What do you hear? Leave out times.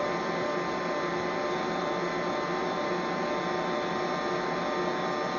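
Bosch Universal Plus stand mixer running steadily with a motor whine as the dough hook kneads a packed bowl of cookie dough.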